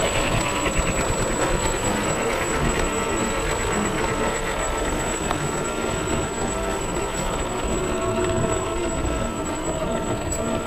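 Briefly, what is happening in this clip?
Onboard sound of a large radio-controlled AS350 scale helicopter sitting on the ground after landing.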